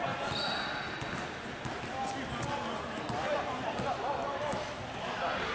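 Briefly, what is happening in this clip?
A basketball bouncing on a hardwood gym floor amid the overlapping shouts and chatter of players and spectators, in a large echoing hall, with a few brief high squeaks.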